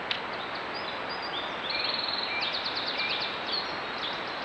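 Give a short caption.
Small songbirds singing.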